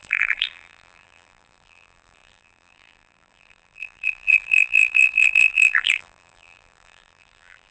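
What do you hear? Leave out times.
A small bird singing.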